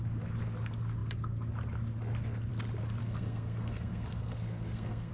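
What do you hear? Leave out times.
Kayak out on the water: a steady wash of water and wind noise with a constant low hum, and a couple of sharp clicks.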